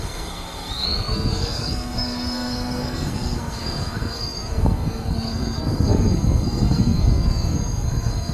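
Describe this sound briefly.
Electric motor and propeller of a radio-controlled aerobatic Yak model whining in flight.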